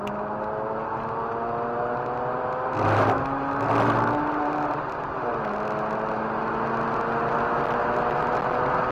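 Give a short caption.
Mazda RX-8's rotary engine pulling hard under acceleration on track, its pitch climbing steadily through the revs.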